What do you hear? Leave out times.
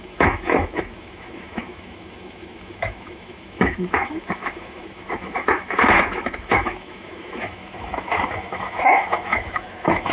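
A cardboard box being opened by hand: scattered taps, scrapes and rustles of the flaps and packing.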